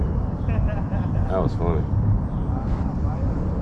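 A few faint, indistinct spoken words about one and a half seconds in, over a steady low outdoor rumble.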